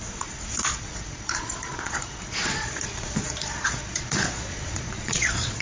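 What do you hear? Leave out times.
Fingers picking at and peeling the seal sticker off a sealed cardboard smartphone box: irregular small clicks, crackles and scratches of paper and card.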